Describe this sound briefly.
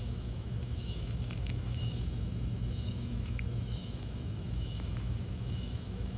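Steady, high-pitched insect chorus, unbroken throughout.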